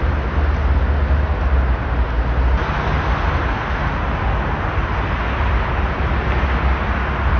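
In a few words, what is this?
road traffic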